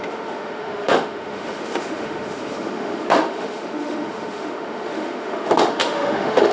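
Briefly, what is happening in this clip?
Plastic retaining clips snapping loose as the cabin air-intake duct panel is pulled down from the underside of a Mercedes-Benz W210's bonnet: five sharp clicks, two spaced apart.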